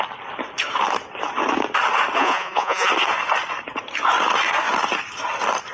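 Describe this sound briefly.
Shaved ice with milk powder being crunched and chewed in the mouth.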